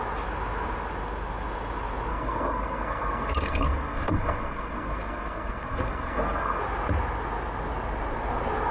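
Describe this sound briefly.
Steady outdoor background hum of distant traffic with faint, high bird chirps.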